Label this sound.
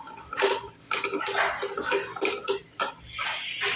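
hand winch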